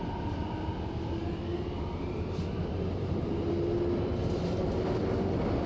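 Kobe Municipal Subway 1000-series train running, its IGBT-VVVF inverter and traction motors giving a faint whine that rises slowly in pitch over steady running rumble, growing gradually louder: the train is picking up speed.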